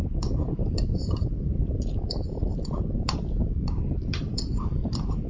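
Spoon and fork clinking and scraping against a ceramic bowl while eating, about a dozen irregular sharp clinks with a short ring. A steady low rumble runs underneath.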